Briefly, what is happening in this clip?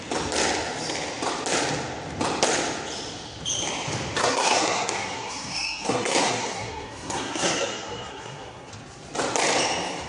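Squash rally: a quick, irregular run of sharp hits as the ball is struck by rackets and smacks off the front wall and the wooden floor, each ringing briefly in the court. Short high squeaks of court shoes on the hardwood floor come a few times.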